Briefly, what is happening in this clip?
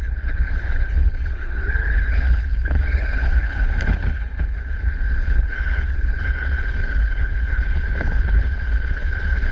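Onboard audio of a Traxxas Summit 4x4 RC truck driving over gravel: the electric motor and gearbox give a steady high whine over a heavy rumble of tyres and chassis on the stones.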